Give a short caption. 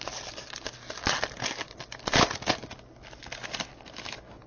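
Foil wrapper of a football trading-card pack crinkling and tearing as it is opened by hand. It comes as a run of irregular crackly bursts.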